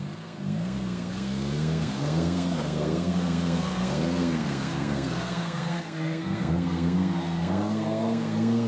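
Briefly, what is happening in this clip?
Off-road 4x4's engine revving up and down over and over as the vehicle works through mud, its pitch climbing and dropping several times.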